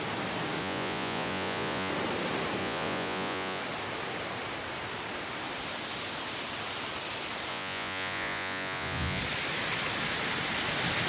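Steady rushing of water from a rocky creek and waterfall. A brief low bump about nine seconds in.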